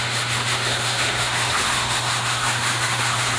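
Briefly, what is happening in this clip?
Colormaq 15 kg top-loading washing machine filling with water for the rinse while its basket spins down: water gushing into the tub over a steady low hum. The inflow is used to help brake the spinning basket.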